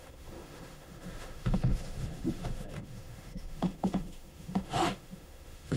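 A shrink-wrapped cardboard box handled by gloved hands on a mat: a low thump a little under two seconds in, then several light knocks and rubbing as it is picked up and tilted.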